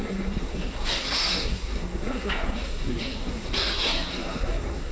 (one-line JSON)
{"title": "vienna, josefstätterstrasse, coffee house - wien, josefstätterstrasse, cafe haus", "date": "2008-05-20 23:49:00", "description": "cityscapes, recorded summer 2007, nearfield stereo recordings", "latitude": "48.21", "longitude": "16.35", "altitude": "198", "timezone": "Europe/Berlin"}